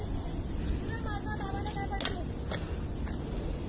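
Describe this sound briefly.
Steady high-pitched drone of insects in dry scrub.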